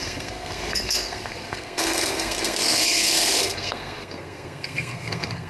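Dry skinned whole urad dal poured into a stainless-steel bowl: a rattling pour of hard grains on metal that swells and fades over about two seconds, with a few sharp clicks just before it.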